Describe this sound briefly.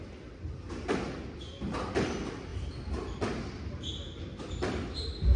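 A squash rally.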